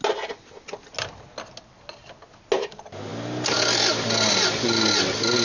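Clicks and knocks as a compression gauge is fitted into a spark plug hole. About three seconds in, the starter motor begins cranking the Subaru GC8 STI's flat-four engine, which has its plugs out and fuel disabled, with a steady, even pulse a little over twice a second as the cylinders come up on compression. This is a throttle-closed compression test building pressure on the gauge.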